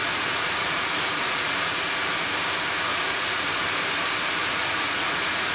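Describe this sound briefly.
Sawmill band saw cutting a rain tree (monkey pod) log on its carriage: a steady, loud machine noise with no break.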